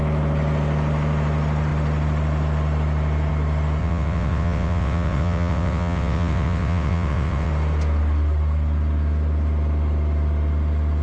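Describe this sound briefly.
Schlüter tractor's diesel engine running steadily under load at constant revs, pulling a seed drill, heard loud from inside the cab.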